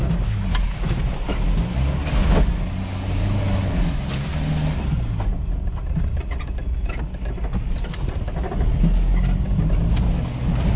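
Toyota Land Cruiser KZJ78's 3.0 L 1KZ-T turbo-diesel engine pulling at low speed on a rough, muddy dirt track, heard inside the cabin, its pitch rising and falling with the throttle. Frequent knocks and rattles come through as the vehicle crosses the ruts.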